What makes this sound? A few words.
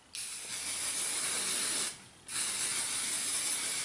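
aerosol spray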